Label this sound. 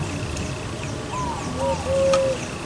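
bird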